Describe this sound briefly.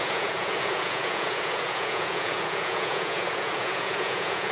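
River rapids rushing steadily, white water running over rocks.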